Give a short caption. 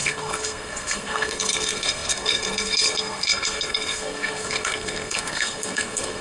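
Shih Tzu eating dry kibble off a ceramic plate: faint crunching and irregular small clicks of kibble and teeth against the plate.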